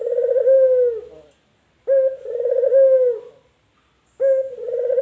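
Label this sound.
dove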